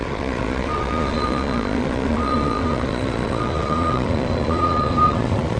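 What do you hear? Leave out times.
Diesel engine of a JCB wheel loader running hard while it pushes silage up the pit.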